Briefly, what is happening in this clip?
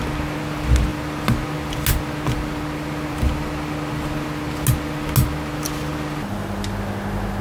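Small plastic building-brick parts clicking as a top hat and hand accessories are pressed onto a crewmate minifigure: about five sharp clicks with a few softer knocks between, over a faint steady hum.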